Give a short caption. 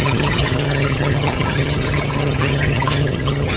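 Birch sap pouring steadily from a plastic bucket onto a microfiber cloth and trickling through it into the container beneath, a continuous pour with a few faint clicks.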